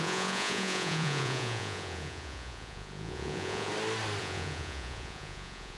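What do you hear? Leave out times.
2015 Mazda MX-5 Miata (NC) 2.0-litre four-cylinder revved at a standstill through a RoadsterSport Super-Q aftermarket muffler, heard at the tailpipe. Three free-revs: a quick one, a smaller blip.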